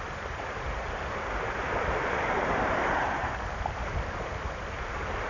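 Wind buffeting the camcorder microphone over the wash of small waves on a sandy shore: a steady hiss with a low rumble that swells about halfway through and eases again.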